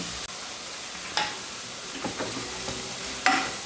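Celery, onion and carrot sizzling as they fry in oil in the bowl of an electric multicooker, stirred with a utensil, with two short knocks of the utensil against the pot.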